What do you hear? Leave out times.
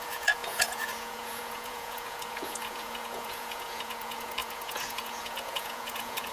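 Small screwdriver driving the tiny screw that holds a machine head into a wooden ukulele headstock: a few sharp clicks and knocks of the tool and hardware, with quiet stretches between.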